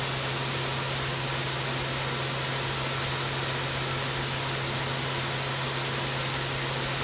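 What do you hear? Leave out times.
Steady low hum over constant hiss, unchanging throughout.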